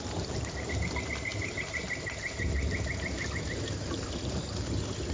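Paludarium waterfall running: water trickling and splashing steadily. Over it, a high rapid trill of about five notes a second starts about half a second in and stops about three and a half seconds in.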